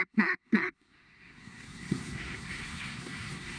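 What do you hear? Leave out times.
Mallard quacks.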